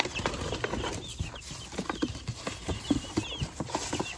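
Young chicks peeping over and over in short, high chirps, mixed with scattered light knocks and rustles.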